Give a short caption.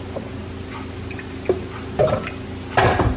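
Sharp clicks and knocks of a plastic creamer bottle and a ceramic mug being handled on a Keurig coffee maker's drip tray, with a louder clunk as the brewer's lid is shut.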